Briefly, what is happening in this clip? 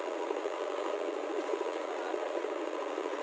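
Diesel engine of a JCB backhoe loader running steadily under load as it digs with its rear arm.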